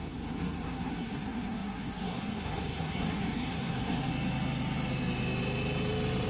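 Small Kawasaki engine of a home-made wheel loader running steadily as the machine pushes snow with its bucket, growing louder about halfway through, with a faint rising whine near the end.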